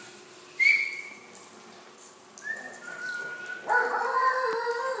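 Dogs whining and yipping: a short high yelp about a second in, thin high whines around three seconds, then a loud, long whine from about four seconds that drops in pitch as it ends.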